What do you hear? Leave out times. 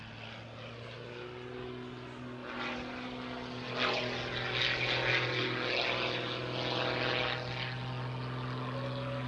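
Edge 540 aerobatic plane's six-cylinder Lycoming engine and propeller running hard through an aerobatic display, the note shifting in pitch with the manoeuvres.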